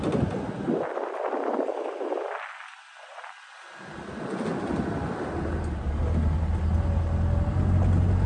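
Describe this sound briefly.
A jeep's engine and road noise heard from on board while it drives along a rough dirt road, a steady low rumble with rattling.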